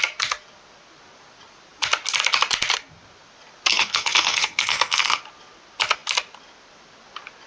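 Mechanical keyboard typing in short bursts of rapid keystrokes, separated by pauses of about a second. A few faint clicks come near the end.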